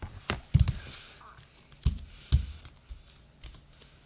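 Children's bare feet stepping and stomping on a hard floor close by: about five irregular low thumps with a few light clicks, the loudest a little under a second in.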